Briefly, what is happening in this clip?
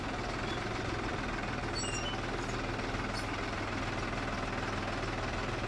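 New Holland compact tractor's diesel engine running steadily while it works the front loader.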